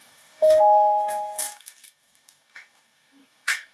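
A sudden two-note chime, the higher note joining a moment after the lower, holding for about a second. Around it come several sharp clicks or snips from handling the lip liner's plastic packaging, the loudest near the end.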